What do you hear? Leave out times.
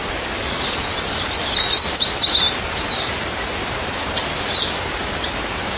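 Outdoor ambience.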